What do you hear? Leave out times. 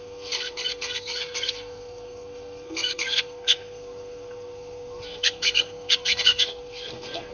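African wild dogs (painted dogs) twittering: short runs of rapid, high-pitched chirps.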